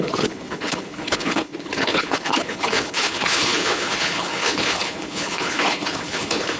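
A small cardboard box being opened by hand: flaps pulled open, then plastic-wrapped metal parts rustled and lifted out, with a few light knocks.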